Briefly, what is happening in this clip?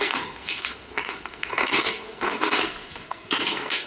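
Plastic courier mailer bag being torn open and handled: irregular crinkling and crackling of the plastic, with sharper tearing bursts.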